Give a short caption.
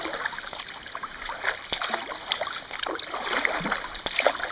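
Kayak paddle strokes: the blades dip and pull through calm water in a steady rhythm, with splashing and dripping off the blades.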